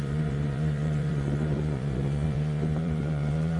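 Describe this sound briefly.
A motorboat engine runs at a steady, unchanging pitch, with wind buffeting the microphone and water rushing past the hull.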